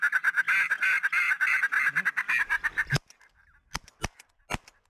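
Rapid, continuous duck quacking, cut off about three seconds in by a shotgun shot. Three more shotgun shots follow in quick succession over the next two seconds.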